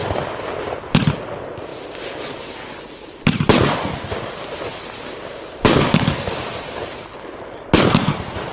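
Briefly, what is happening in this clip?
A consumer firework cake, Pangu Fireworks' Fortaleza, firing.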